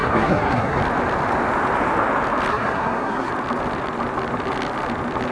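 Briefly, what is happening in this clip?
Street traffic heard from a moving bicycle: a steady wash of car engines and tyre noise on the road.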